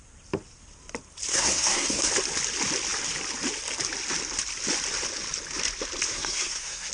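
A big hooked bowfin thrashing at the surface beside a kayak: heavy, continuous splashing starts suddenly about a second in.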